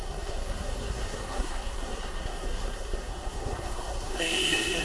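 Steady wind and engine noise from a Hero Xpulse 200 4V motorcycle riding uphill. Near the end a vehicle horn gives one steady blast just under a second long.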